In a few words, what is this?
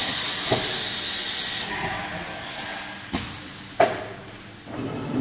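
cutting machine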